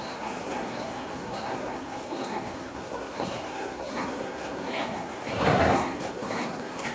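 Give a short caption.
Ridden horse moving over arena footing.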